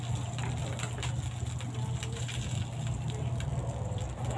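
Leftover oil from frying dried fish crackling in a hot wok on a gas burner, with scattered sharp pops over a steady low hum.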